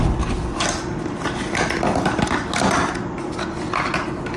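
Cardboard packaging of a precision screwdriver kit being handled: irregular rustling and scraping of a paper sleeve and box, with a few sharp clicks, loudest about two and a half seconds in.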